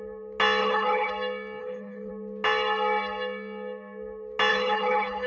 église de Therouanne (Pas-de-Calais) - clocher
cloche 2 - volée manuelle
Hauts-de-France, France métropolitaine, France, March 2022